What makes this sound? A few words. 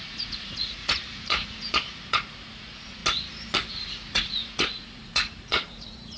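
wood chopping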